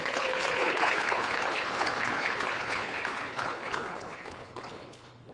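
Audience applauding: the clapping swells quickly, holds for a few seconds, then dies away about four and a half seconds in.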